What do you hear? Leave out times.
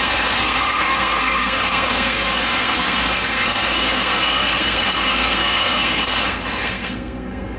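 Cordless drill boring a hole into the front of an LS engine's water pump housing.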